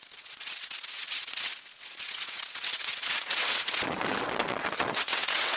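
Storm rain and wind striking the camera's microphone: a dense crackling noise that grows louder, with a deeper rumble joining about four seconds in. It stops abruptly at the end.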